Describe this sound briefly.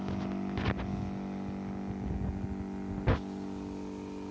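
12 V diaphragm water pump running steadily with a buzzing hum, pressurising a line of mist nozzles.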